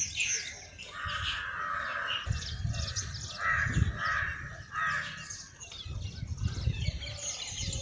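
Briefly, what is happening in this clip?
Many birds calling and chirping, with repeated harsher calls among the chirps, over a low rumble that swells and fades.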